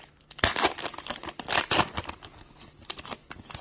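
Foil wrapper of a baseball card pack torn open by hand. There are crackling bursts of tearing and crinkling for about two seconds, then fainter crinkling as the wrapper is peeled back from the cards.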